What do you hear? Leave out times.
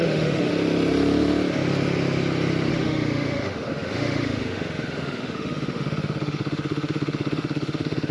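Royal Enfield Himalayan 450's 452 cc single-cylinder engine being ridden, its pitch rising and falling over and over as the throttle is opened and closed.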